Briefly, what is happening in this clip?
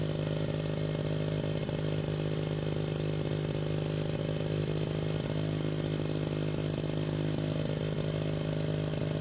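Small two-stroke engine of a Victa knapsack power sprayer running steadily at a constant speed, an even buzz.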